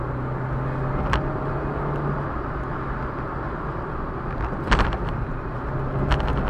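Car driving on a rough road, heard from inside the cabin: steady engine hum and tyre rumble as it speeds up. A loud knock comes about five seconds in, with lighter knocks about a second in and around six seconds in.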